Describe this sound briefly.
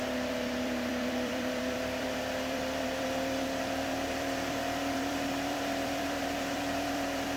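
Volvo XC90 electric radiator cooling fan running at high PWM-set speed, around 82 to 89 percent: a loud, steady whirring hum with a strong blade tone.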